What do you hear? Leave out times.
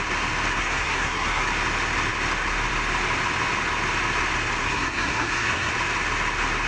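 Rear-mounted diesel engine of a coach idling steadily, running slightly unevenly ('pincang', limping). The crew suspect dirty or mixed diesel fuel clogging the fuel supply.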